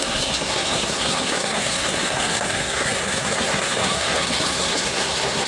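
Spring water running steadily along a hollowed-log trough and pouring off its end.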